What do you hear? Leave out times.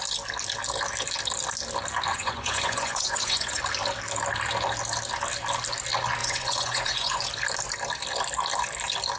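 Steady trickle and splash of water falling from small pipe spouts into the basins of a tiered tabletop cascade fountain fed by a small submersible pump.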